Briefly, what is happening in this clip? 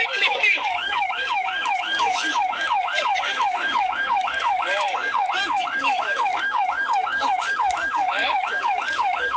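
Emergency vehicle siren in a fast yelp.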